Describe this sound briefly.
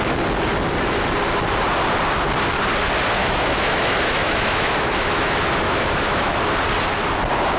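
Onboard sound of a small racing quadcopter's four brushless motors (Emax 2204 2300kv) spinning unbalanced 5045 bullnose propellers, humming steadily.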